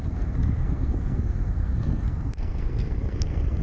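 Steady, loud low rumble of wind buffeting an action camera's microphone on a moving bicycle, mixed with road noise, with a few faint clicks in the middle.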